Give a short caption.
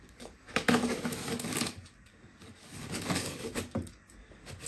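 A large cardboard box and its packaging being handled and opened.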